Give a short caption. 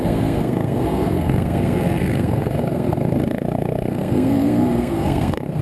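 Dirt bike engine heard from on board the bike, revving up and falling back again and again as it accelerates, shifts and slows through the corners of a motocross track. The sound is muffled, with little treble.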